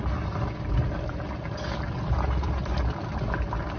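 Chicken pelau bubbling at the boil in a large pot, the rice still wet with too much water, while a metal ladle stirs through it with a few faint scrapes and ticks.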